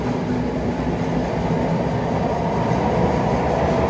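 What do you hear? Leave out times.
Alstom C830 metro train picking up speed, its motor whine gliding upward while the wheel and running noise grows steadily louder.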